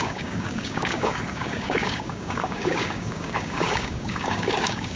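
Shallow muddy water sloshing and splashing in small, irregular strokes as hands grope through it for fish and feet wade.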